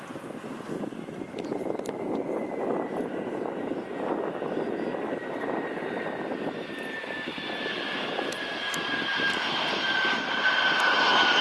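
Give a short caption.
Bombardier CRJ-200's two rear-mounted General Electric CF34 turbofans during the landing rollout: a steady jet rush with a whine that slides slowly down in pitch.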